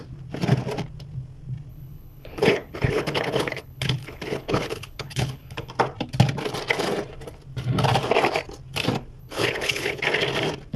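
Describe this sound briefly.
Freezer frost crunching, a run of crisp, irregular crackles and crunches.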